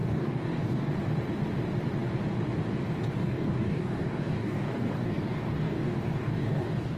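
Jet airliner engines giving a steady low rumble that drops away at the very end.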